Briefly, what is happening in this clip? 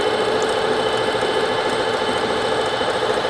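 A Panasonic RQ-705 portable reel-to-reel's motor and its belt-and-idler transport running steadily in play at the higher tape speed, with a fast, even mechanical whir. The rubber idler drive is slipping a bit: its rubber has dried hard, and the owner suspects its spring is not strong enough.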